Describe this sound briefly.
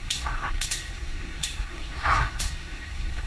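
A quilted couch cover rustling as it is pulled and handled, with scattered sharp clicks and a few short soft puffs.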